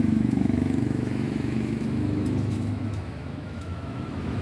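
An engine idling steadily, with a low, even running sound.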